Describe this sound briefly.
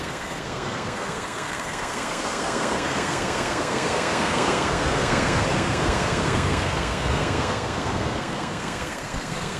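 Sea surf breaking and washing over rocks, with wind buffeting the microphone.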